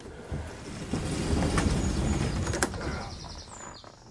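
A stiff sliding boat canopy being hauled along its runners: a rumbling scrape that builds about a second in and runs for a couple of seconds with a sharp click or two, then fades; the canopy is hard work to move. Birds chirp faintly.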